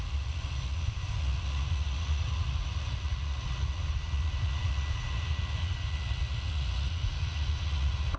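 Jet airliner engines running, a steady rumble and hiss with a thin high whine, dropping away suddenly near the end.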